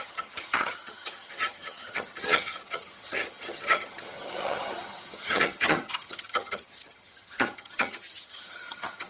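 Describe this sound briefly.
Ratchet spanner and socket running the nut off a car's anti-roll bar drop link stud: irregular metallic clicks, clinks and scrapes of steel tool on the nut.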